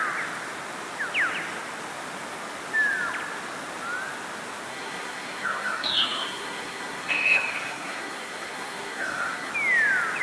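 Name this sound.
stream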